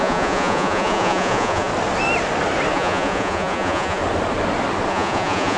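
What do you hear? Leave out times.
Surf breaking steadily on a sandy beach, a constant wash of wave noise.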